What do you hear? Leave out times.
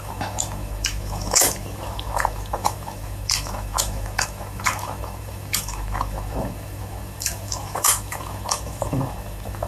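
Close-miked chewing of wheat fufu, oha soup and fish: wet smacking and many sharp lip and mouth clicks, a few of them much louder than the rest.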